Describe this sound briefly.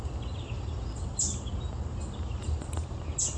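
Songbirds calling in woodland.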